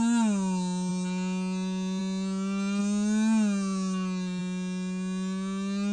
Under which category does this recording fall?
Sound effects > Vehicles